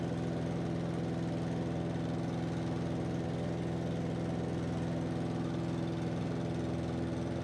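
Mountfield rotary lawnmower's petrol engine running steadily at constant speed, having just fired up when spun over with a high-speed drill in place of its broken pull cord; it runs smoothly.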